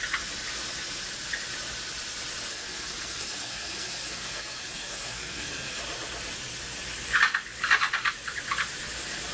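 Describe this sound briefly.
Steady hiss of a sanding block against the rim of a spinning wooden sawmill wheel, driven by a small electric motor through a belt, as a crown is sanded onto the wheel.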